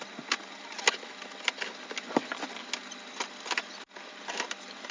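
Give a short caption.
Box cutter slitting packing tape and cardboard along a large carton, and the cardboard flaps being pulled open, giving scattered sharp clicks and crackles.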